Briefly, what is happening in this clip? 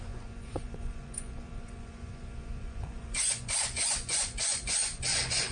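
Toyoko 16.8 V cordless screwdriver driving a small screw into pine at its lowest clutch setting.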